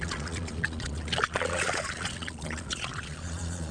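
Water splashing and sloshing in short, irregular bursts as a carp is released by hand into the water at the bank's edge.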